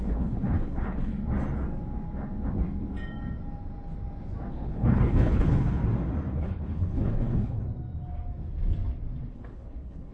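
Tram running on its rails, heard from inside the passenger car: a steady low rumble of wheels and running gear, with a louder surge about halfway through.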